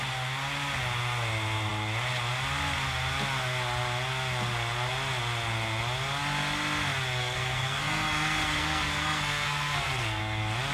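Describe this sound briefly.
A small motor running, its pitch rising and falling again and again.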